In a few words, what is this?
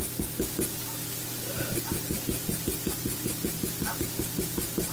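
pencil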